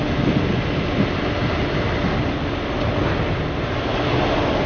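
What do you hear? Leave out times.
A vehicle driving on a dirt road.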